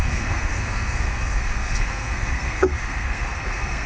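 Steady low rumble of outdoor background noise, with one brief short sound about three seconds in.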